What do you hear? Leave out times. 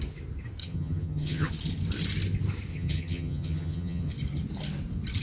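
Segmented tent poles clinking and rattling as they are handled and pushed through the tent.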